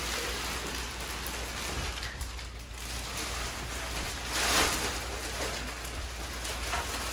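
Clear plastic wrap rustling and crinkling against the flocked branches of a live Christmas tree as the tree is handled and lifted upright, with one louder swish about five seconds in.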